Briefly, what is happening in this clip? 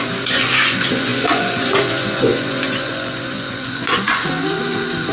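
A metal spoon scraping and clinking against a small ceramic bowl and a frying pan as pork stock is scraped in and minced pork is stirred, over the pan's sizzle.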